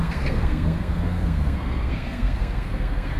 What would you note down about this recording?
Environmental sounds, Traffic Sound, Birds, Voice chat between elderly